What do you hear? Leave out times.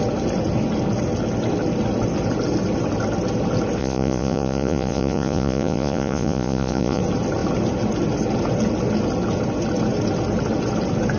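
Thick red stew bubbling steadily at the boil in a stainless steel pot.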